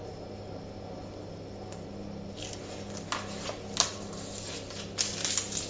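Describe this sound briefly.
Steady low hum with a faint high whine.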